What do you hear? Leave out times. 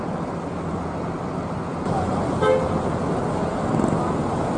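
Bus horns over idling and moving bus engines.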